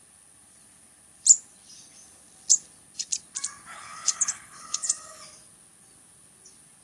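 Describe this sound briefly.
Blood-breasted flowerpecker (cabai gunung) calling.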